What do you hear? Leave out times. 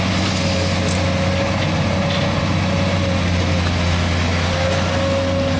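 Komatsu PC200-8 amphibious excavator's six-cylinder diesel engine running steadily as the long arm swings and digs, its pitch shifting slightly a few times.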